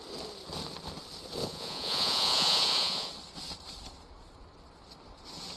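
Rustling of nylon camping gear as a sleeping bag is pulled from its stuff sack and spread out on a sleeping pad, with one louder stretch of rustling lasting about a second, starting about two seconds in.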